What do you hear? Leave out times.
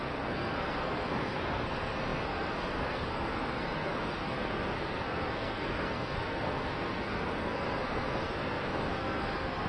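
Steady rush of airflow over an onboard camera on a small electric RC plane (Eachine Micro Skysurfer) in flight, with a faint motor and propeller whine that wavers slightly in pitch underneath.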